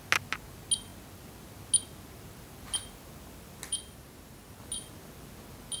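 Arduino alarm's piezo buzzer giving a short high beep once a second, six times, counting down the arming delay after an NFC tag is read. Two sharp clicks come just before the first beep.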